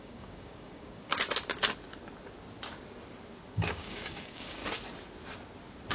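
Small drone parts and plastic packaging bags being handled on a work mat: short bursts of crinkling plastic and light clicks, one a little over half a second in, a longer rustle midway, and another near the end.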